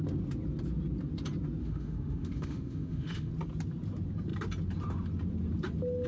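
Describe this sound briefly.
Steady low rumble of a moving vehicle.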